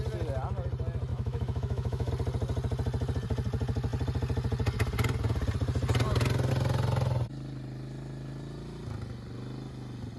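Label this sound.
ATV engine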